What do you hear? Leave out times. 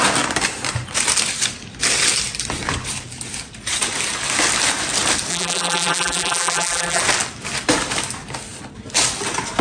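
Paper food liners crinkling and rustling as leftover chicken wings are packed into black plastic clamshell takeout containers, with a few sharp clicks and knocks as the lids close and the boxes are stacked.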